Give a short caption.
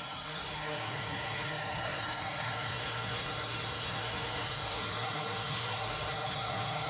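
Arena goal horn sounding a steady, many-toned blast to mark a home-team goal.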